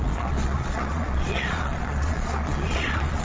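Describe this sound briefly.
German Shepherd giving a few short, high whines and yips that fall in pitch, excited during a game of tug-of-war, over a steady low background rumble.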